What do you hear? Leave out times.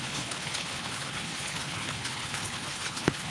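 Steady light rain falling on the forest floor and leaves, with scattered sharp ticks of drops.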